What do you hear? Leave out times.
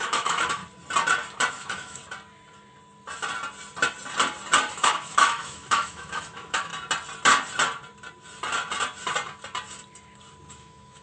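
A utensil clinking and scraping against a cake pan as oil is spread over the inside of the pan. The clinks come in irregular runs with short pauses between them.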